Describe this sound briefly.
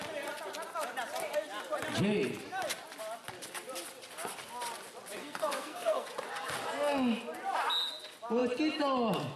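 Overlapping voices of spectators and players calling out and chattering during a basketball game, with a few sharp knocks.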